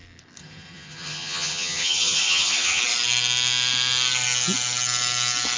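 Green Stuff World handheld cordless hobby paint shaker switched on about a second in, its motor winding up to a steady buzz as it vibrates a small paint bottle held in its cup.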